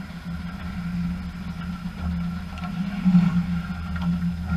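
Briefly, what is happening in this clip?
Steady low hum of ice rink machinery, with a few faint knocks and clicks.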